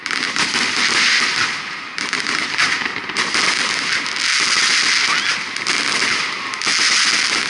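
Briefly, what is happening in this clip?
Fireworks display going off overhead.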